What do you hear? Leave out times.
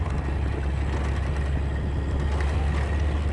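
UAZ-469 off-road vehicle's engine running steadily with a low drone while driving along a rough road.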